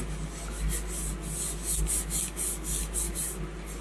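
Hands rubbing and smoothing a patterned paper panel down onto a kraft cardstock base: a quick run of faint, hissy rubbing strokes, about three a second, that stop near the end.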